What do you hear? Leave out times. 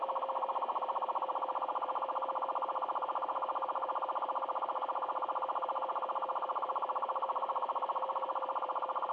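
Sony ICF-SW7600G portable radio playing an unidentified signal on 1260 kHz medium wave, received in SSB/USB mode: a steady tone under a dense buzzing band whose pitch drifts slightly up and down, growing a little louder. The uploader suspects it is a utility station.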